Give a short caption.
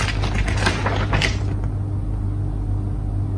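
Paper rustling and crackling as a model-kit instruction booklet is unfolded and its pages handled.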